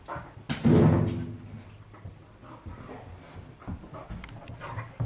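Dogs playing indoors, with one loud, low bark about a second in, then fainter short scuffling sounds.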